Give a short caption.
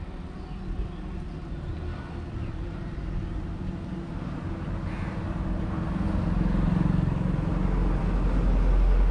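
Riding noise from a bicycle rolling along a rain-wet street: tyre noise on the wet tarmac with a steady hum.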